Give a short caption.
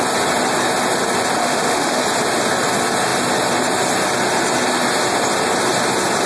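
Steady, even rushing din of fairground background noise, running ride machinery and crowd blended, with no breaks or distinct events.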